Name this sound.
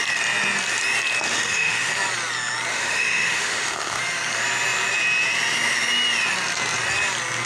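hand mixer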